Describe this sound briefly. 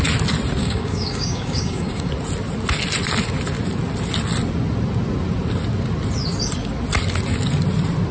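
Outdoor background with a low rumble of wind on the microphone and a few short bird chirps, while garlic bulbs are handled and their roots cut with a knife.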